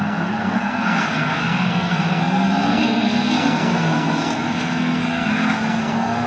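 Several bilcross race cars' engines running hard as the pack passes on a gravel track, their engine notes rising and falling with throttle and gear changes.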